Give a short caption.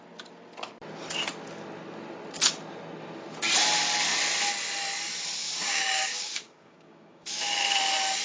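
Power drill run in several short bursts, drilling pilot holes into a Baltic birch plywood block, with the motor's pitch climbing as it spins up and scattered clicks and knocks between bursts.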